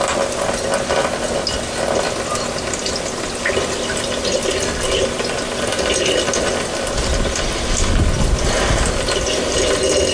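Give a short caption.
Water poured slowly from a plastic cup into the liquids drain of an Air Head composting toilet bowl, trickling and dripping as it runs away: a leak test of the liquids plumbing.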